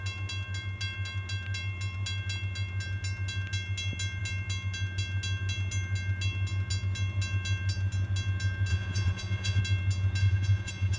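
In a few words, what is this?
train horn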